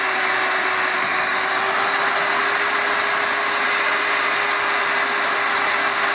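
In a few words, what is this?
electric drill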